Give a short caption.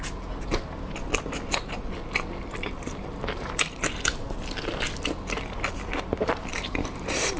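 Close-up eating sounds of braised lamb leg: biting and tearing meat off the bone and chewing it, with many small wet mouth clicks and smacks.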